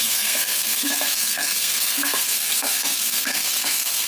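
Chopped onion sizzling hard as it hits hot oil and cumin in a steel kadhai, a steady hiss. A steel spoon clinks and scrapes against steel about five times as the onion is pushed off the plate.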